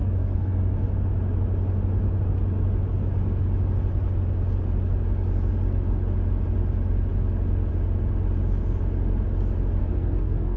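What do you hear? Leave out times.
Car driving on a paved road, heard from inside the cabin: a steady low rumble of engine and tyre noise.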